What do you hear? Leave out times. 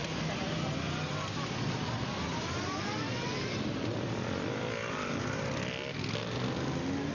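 A procession of motorcycles riding past one after another, engines revving, their pitch rising and falling again and again as each bike goes by.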